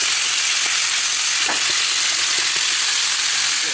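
Cornmeal-battered fish deep-frying in a pot of hot oil: a steady sizzle, with a single light click about halfway through.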